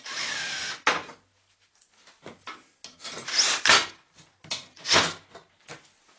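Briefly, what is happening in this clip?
Steel workshop handling: square steel tubing and sheet-steel parts clanking, knocking and scraping on a steel welding table.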